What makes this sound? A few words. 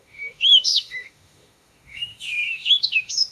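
bird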